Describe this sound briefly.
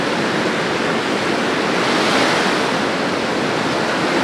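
Ocean surf: a steady wash of breaking waves with gentle swells.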